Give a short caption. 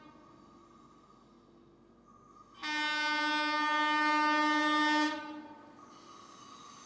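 Train horn.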